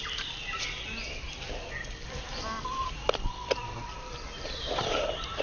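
Forest ambience of birds chirping and insects calling, with a short steady whistle about two and a half seconds in and a few sharp clicks soon after.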